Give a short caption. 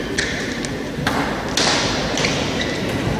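Badminton rally: a series of sharp racket strikes on the shuttlecock and footwork knocks.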